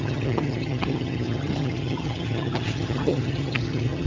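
Water trickling and splashing on a boat, over a steady low hum and a few light clicks.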